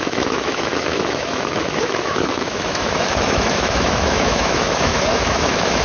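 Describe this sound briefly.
Heavy rain drumming on a tent's fabric, heard from inside the tent as a dense crackle of drops.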